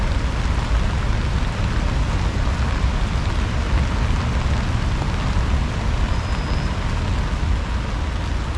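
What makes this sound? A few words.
rain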